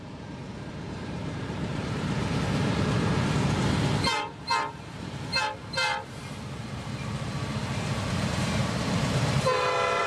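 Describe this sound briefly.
Freight locomotive horn blowing at a grade crossing over the rumble of a passing train.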